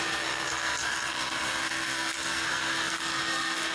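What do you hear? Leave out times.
Water trickling from one small clay cup into the next and splashing into the pebble-filled basin of a homemade tabletop fountain: a steady flow with fine drip splashes.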